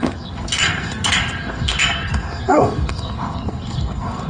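A Doberman gives one short bark with a falling pitch a little past halfway, after a few faint short noises.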